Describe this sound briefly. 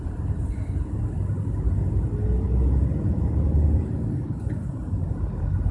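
Low rumble of a car driving, heard from inside the cabin, swelling and easing.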